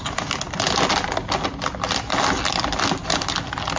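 Potato chips crunching while being chewed, a rapid irregular crackle, mixed with the foil snack bag crinkling as a hand reaches into it.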